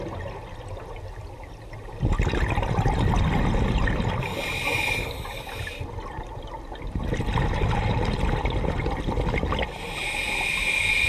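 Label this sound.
scuba regulator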